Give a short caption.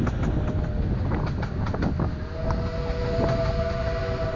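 Whistles of a 15-inch-gauge Romney, Hythe & Dymchurch Railway locomotive sounding five long blasts, some chords of several notes and others single notes, the later ones louder. Under them is the steady rumble of the train.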